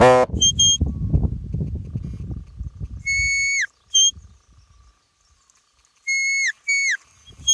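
Sheepdog whistle commands to a working collie: a long steady note that drops away at its end, then a short higher chirp, then two more notes that fall at the end and another short chirp near the end. Right at the start, two short harsh calls.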